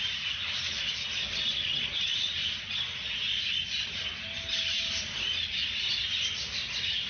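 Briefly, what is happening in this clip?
Budgerigar chatter: a steady, dense twittering and warbling with no pauses.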